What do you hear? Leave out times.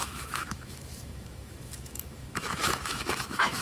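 Glitter, sequins and small beads being shaken and tipped out of containers onto slime in glass trays: a series of short handling bursts with quiet gaps between.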